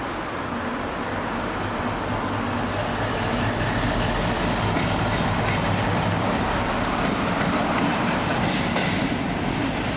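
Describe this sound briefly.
Class 60 diesel locomotive with a train of empty limestone hopper wagons rolling past.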